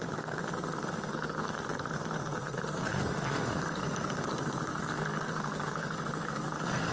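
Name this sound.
model engine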